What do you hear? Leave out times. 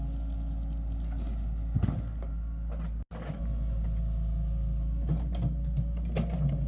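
Mini excavator's diesel engine running steadily under load, with a hydraulic hum and scattered metallic clanks and knocks as the bucket and boom work the soil.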